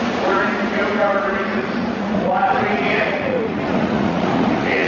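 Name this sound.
race car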